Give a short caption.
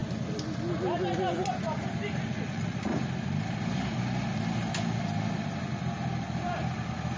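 UAZ 4x4 engine revving hard in the mud.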